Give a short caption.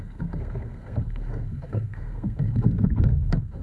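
An Edon TS515 touring sculling boat being rowed.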